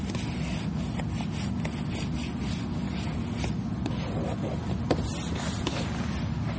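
Plastic squeegee and fingers rubbing and scraping over vinyl wrap film as it is smoothed down onto an ATV's plastic fender, in short irregular strokes. A steady low rumble runs underneath.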